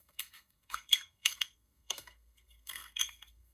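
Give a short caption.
Plastic pill-organizer compartments being handled, pulled apart and opened by hand.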